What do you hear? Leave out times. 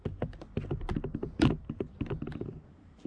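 Handling noise from a steel roller-starter frame being tipped up on end.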